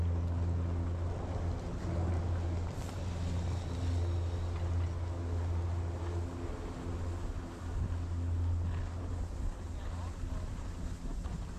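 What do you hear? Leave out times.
Wind rushing over a moving action camera's microphone on a ski slope.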